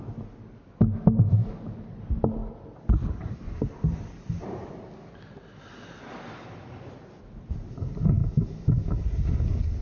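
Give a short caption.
Irregular knocks, thumps and shuffling as people move and sit down on wooden church seats, with scattered handling knocks.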